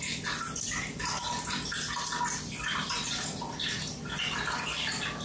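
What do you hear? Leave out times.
Almond milk being poured from a carton into a blender jar: a faint, irregular splashing trickle of liquid.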